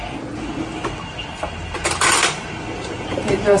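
A metal utensil scraping and clinking in the stainless-steel inner pot of an Instant Pot, with one louder scrape about halfway through and a few light clicks near the end.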